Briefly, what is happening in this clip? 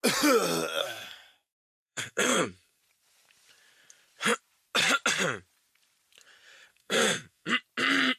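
A person clearing their throat again and again: about a dozen separate short throat-clearing sounds, some falling in pitch.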